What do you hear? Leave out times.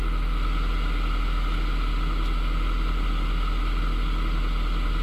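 Narrowboat's inboard engine running steadily at cruising speed, a constant low hum with no change in pitch.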